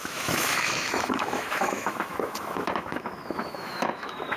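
Consumer fireworks going off: an irregular run of sharp bangs and crackling pops, the loudest about three and a half seconds in, with a faint falling whistle in the middle.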